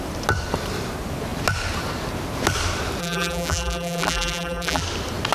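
A wooden baton striking the spine of a knife driven into a log, batoning it through to split the wood. It makes about seven sharp knocks, roughly one a second and a little quicker near the end, some followed by a brief ringing tone.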